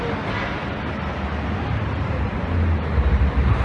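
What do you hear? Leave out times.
Street traffic noise: a steady hum of the street.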